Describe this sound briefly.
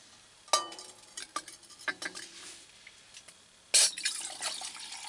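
Metal clinks and scrapes of a long-handled spoon and lid against a metal camp mug of hot water on a stovetop, with liquid sounds as tea is made in the mug.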